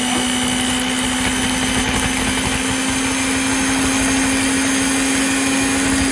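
Electric hand mixer running steadily at speed, its beaters whipping a cake cream mixture in a glass bowl, with an even motor hum and whine.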